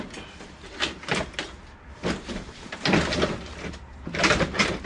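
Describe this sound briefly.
Rummaging through piled junk by hand.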